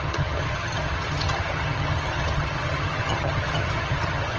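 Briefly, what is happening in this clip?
Small glass jars handled on a countertop: light taps and clinks.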